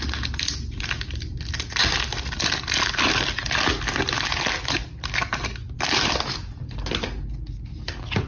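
Foil wrapper of a Pokémon booster pack being crinkled and torn open by hand: a dense run of sharp crinkles and rips that thins out to a few quieter rustles over the last couple of seconds.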